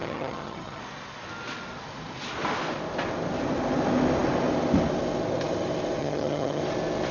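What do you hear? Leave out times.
1390 CO2 laser cutting machine running as its head traces a cut through acrylic.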